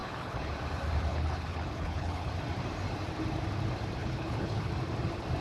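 Low, steady hum of a motor vehicle's engine running.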